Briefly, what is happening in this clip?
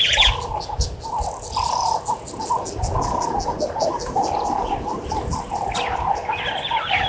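Bushveld birds calling, with repeated short mid-pitched notes throughout, over a fast, high insect ticking.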